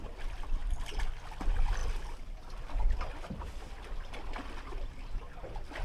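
Water splashing now and then as a hooked channel catfish thrashes at the surface beside a boat, over a steady low rumble of wind on the microphone.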